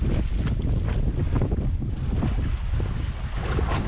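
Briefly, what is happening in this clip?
Steady low wind rumble buffeting the microphone on open sea, with waves washing around a small boat.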